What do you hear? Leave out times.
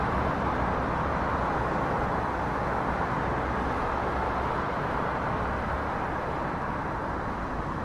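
City street traffic.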